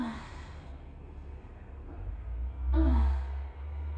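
A woman's two short, hard exhales with a falling pitch, about three seconds apart, from the effort of kettlebell single-leg deadlifts. A low rumble swells under the second exhale.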